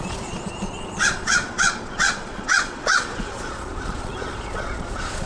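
Crow cawing six times in a quick series of harsh calls, starting about a second in.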